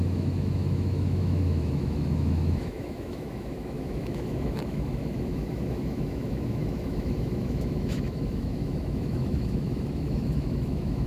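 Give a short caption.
Steady engine hum and rumble of an airliner heard from inside the cabin as it taxis.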